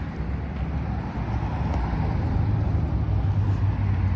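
Steady low rumble of a car on the road, engine and tyre noise, growing a little louder about halfway through.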